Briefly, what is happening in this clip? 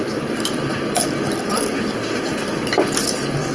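Knife and fork cutting food on a ceramic plate: a few short scrapes and clicks over a steady background hiss.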